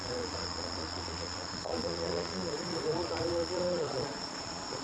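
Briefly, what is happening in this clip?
Steady, unbroken high-pitched insect chirring.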